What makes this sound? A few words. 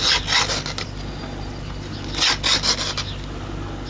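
lacing tool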